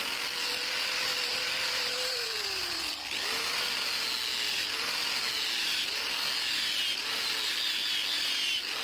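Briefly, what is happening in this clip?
Angle grinder with a sanding disc smoothing a steel machete blade.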